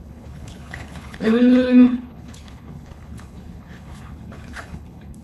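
A woman's short closed-mouth "mmm" hum at one steady pitch while she tastes a pretzel stick. After it come faint crackles and rustling as a cardboard snack box is handled.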